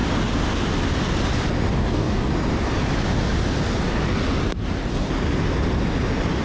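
Steady rush of fast-flowing river water, with wind on the microphone; one sharp click about four and a half seconds in.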